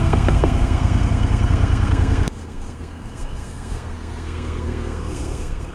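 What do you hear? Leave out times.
Royal Enfield Interceptor 650's parallel-twin engine running at road speed, with heavy wind noise on the microphone.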